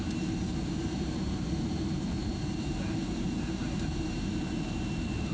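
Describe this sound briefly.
Boeing 767-300's General Electric CF6-80 turbofan engines heard from inside the cabin on final approach: a loud, steady rumble with a high engine whine that steps up and down several times as thrust is adjusted.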